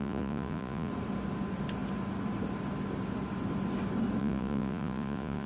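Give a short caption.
Steady interior running noise of a Hokuriku Shinkansen train as it slows into a station.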